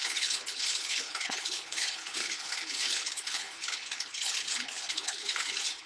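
Marbles rolling down a tall plastic marble run, a dense, continuous rattle of small clicks and clacks as they roll through the plastic track pieces and tubes.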